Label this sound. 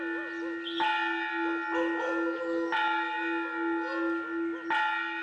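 temple bell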